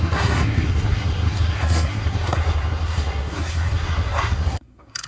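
A steady low hum with a few faint scrapes and clicks as a hex bolt with its washers is fitted by hand up into the truck's frame. The hum cuts off abruptly near the end.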